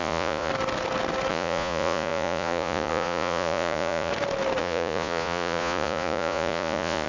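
VW-based Meyers Manx-style dune buggy cruising on the road, its engine running steadily under wind rushing past the open body. A steady hum runs through it and wavers gently up and down in pitch.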